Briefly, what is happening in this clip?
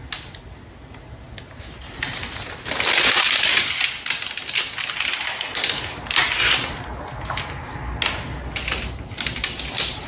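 Parchment paper rustling and crinkling, with scattered light taps and handling noises, as a sticking sourdough loaf is eased out of a banneton basket.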